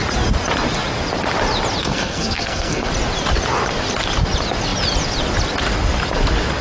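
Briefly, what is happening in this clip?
Footsteps on bare granite rock.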